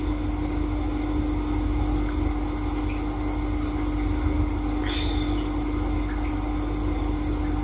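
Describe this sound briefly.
Steady low hum of room background, holding one constant tone, with a few faint soft ticks.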